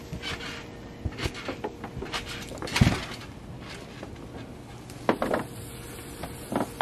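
A trampoline mat and its frame make a series of short thumps and rattles as a person bounces on it, the loudest thump a little over two and a half seconds in. A few more short knocks follow near the end.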